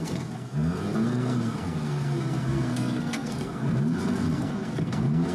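Off-road car's engine revving up and down again and again as it is driven at speed through water and mud, heard from inside the cabin, with a few sharp knocks.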